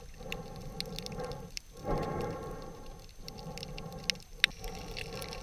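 Muffled underwater sound picked up through a camera's waterproof housing while swimming: a murky water rush that swells and dips about every second and a half, with scattered sharp clicks and crackles, one sharper click about four and a half seconds in.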